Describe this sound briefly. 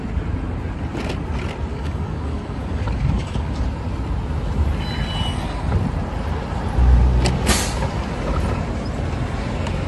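City street traffic heard from a moving e-bike, with wind rumbling on the microphone.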